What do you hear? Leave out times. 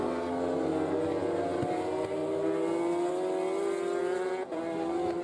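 A pack of 1000 cc inline-four superbikes racing through a corner, several engine notes overlapping and rising and falling in pitch as the riders work the throttle.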